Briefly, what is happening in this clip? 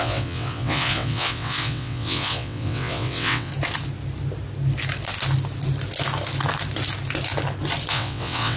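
Grainy green slime, made from powder and water, being kneaded, squeezed and stretched by hand: a run of irregular small, sticky crackles and pops.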